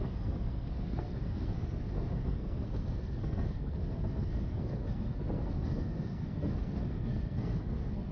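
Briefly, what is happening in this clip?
Steady low rumble of a vehicle driving at road speed, tyre and wind noise, with wind buffeting the microphone.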